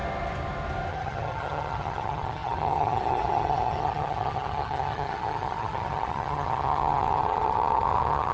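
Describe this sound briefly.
Spooky ambient drone.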